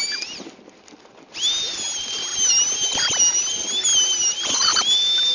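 Dremel rotary tool spinning at high speed, milling away the plastic body of a seized ABS wheel speed sensor. Its high whine wavers in pitch as the bit bites. It breaks off for under a second about half a second in, then runs on.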